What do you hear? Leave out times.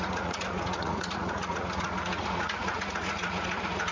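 Tractor engine running steadily as it drives a tubewell pump through its PTO shaft and a belt pulley.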